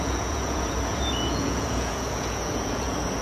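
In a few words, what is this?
diesel locomotive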